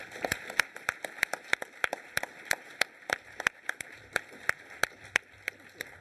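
Audience applauding: a steady patter of many hands, with sharp single claps close to the microphone standing out about three times a second. The applause starts just after the opening and stops near the end.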